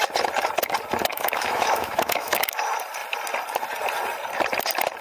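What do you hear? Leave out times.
Electric mountain bike with a Bafang motor ridden over a rough trail, heard from a handlebar-mounted camera: a motor whine that wavers in pitch under frequent clicks and knocks as the bike rattles over bumps.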